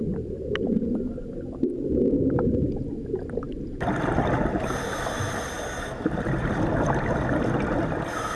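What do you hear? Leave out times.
Underwater sound of divers breathing.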